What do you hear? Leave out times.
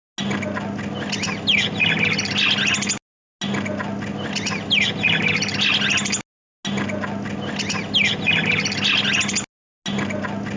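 Budgerigars chattering and squawking, with one sharp downward whistle in each phrase, over a steady low hum.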